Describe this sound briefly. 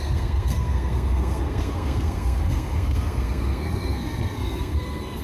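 Sydney Light Rail Alstom Citadis tram passing close by: a steady low rumble with thin whining tones from its running gear and wheels on the rails.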